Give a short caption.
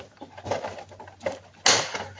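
Rustling, crinkling handling noise with small clicks, in irregular bursts with short pauses: the plastic sheet set up to catch coolant and clothing rubbing as a hand works around the thermostat housing.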